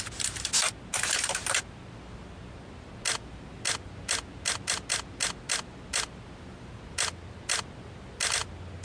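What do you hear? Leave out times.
Laptop keyboard keystrokes: single key presses spaced apart.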